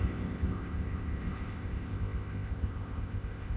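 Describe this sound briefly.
Low, buffeting rumble of wind on an outdoor microphone, with faint thin high tones above it.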